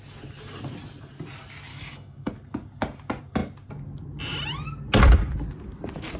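Leaving the house: a light rustle, then a quick run of sharp clicks from keys and the lock of a wooden front door, a brief rising squeak, and one loud heavy thunk as the door shuts.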